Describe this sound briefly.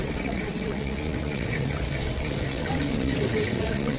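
Light rain falling on a pond, with small drops plinking on the water surface in a steady patter.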